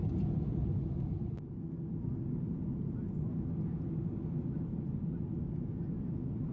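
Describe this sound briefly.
Steady low rumble of a Boeing 777-300ER cabin in cruise, engine and airflow noise heard from an economy window seat.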